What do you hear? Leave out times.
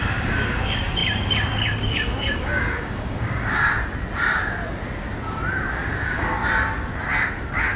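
Crows cawing repeatedly.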